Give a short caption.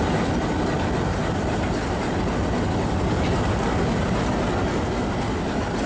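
GE U20 (GEU-20) diesel-electric locomotive running steadily as it pulls its passenger coaches slowly past, the coaches' wheels rolling on the rails.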